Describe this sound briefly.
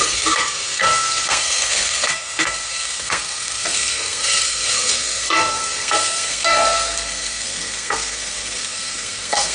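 Onions frying and sizzling in a pan while being stirred, with a utensil clinking and scraping against the pan at irregular intervals.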